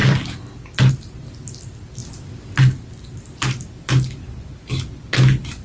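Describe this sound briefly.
Wet mouth clicks and lip smacks of a person chewing a mouthful of food close to the microphone: about a dozen short clicks at uneven intervals.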